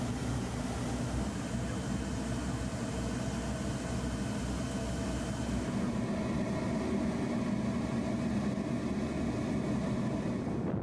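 LCAC hovercraft's gas turbines and fans running at speed: a steady, dense mechanical drone with a held low hum. The sound shifts about halfway through, and the hiss falls away abruptly just before the end.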